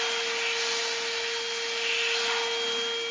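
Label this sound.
vacuum cleaner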